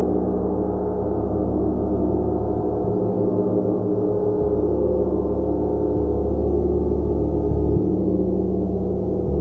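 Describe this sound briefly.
Gong played continuously as a sustained wash of many layered, ringing overtones, steady and loud without breaks.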